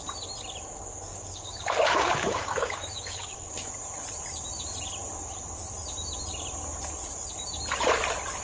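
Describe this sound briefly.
Shallow river water splashing and sloshing as hands reach into it and feet wade through it, in a handful of separate splashes.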